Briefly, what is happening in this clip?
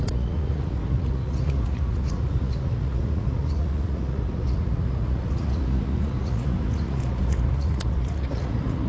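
Cat crunching dry kibble close to the microphone, with sharp crunches scattered through, over a steady low rumble.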